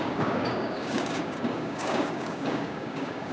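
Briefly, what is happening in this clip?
Echoing racquetball court: scattered sharp ball and racquet impacts off the walls, with indistinct voices.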